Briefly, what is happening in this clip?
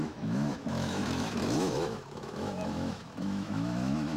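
Several enduro dirt-bike engines revving hard and easing off as the bikes pass one after another, the engine pitch rising and falling with the throttle.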